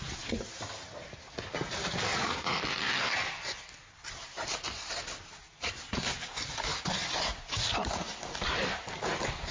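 Foam packing pieces and cardboard being handled and pulled out of a box: irregular rustling, scraping and soft knocks, with a longer rustle about two and a half seconds in.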